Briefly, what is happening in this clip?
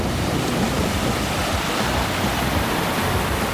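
Fast water rushing and churning white through a stone-lined channel below a low weir, a steady, unbroken rush.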